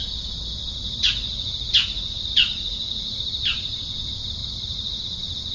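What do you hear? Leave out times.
Steady high-pitched insect drone.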